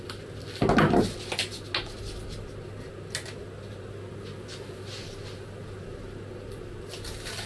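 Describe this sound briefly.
Bench work as small offcuts of polyethylene foam are trimmed with a knife and handled on a wooden workbench: scattered light taps and scrapes.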